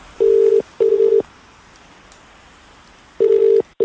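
Telephone ringback tone heard by the caller: a double ring, two short beeps close together, a pause of about two seconds, then another double ring. This signals that the called phone is ringing at the other end. Faint line hiss fills the gaps.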